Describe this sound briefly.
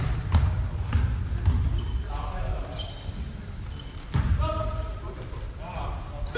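Basketball bouncing on a gym floor during play, with many short sharp thuds echoing in a large hall, mixed with players' voices.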